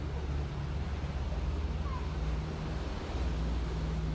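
Engine of a small open sightseeing boat running steadily under way, a low hum, with water washing along the hull and wind buffeting the microphone.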